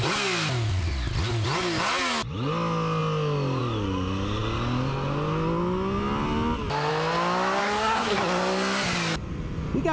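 A Yamaha MT-09's inline three-cylinder engine revving hard: several quick rises and falls in pitch, then a long drop and a steady climb as the bike slows and accelerates again. The sound breaks off abruptly a few times between takes.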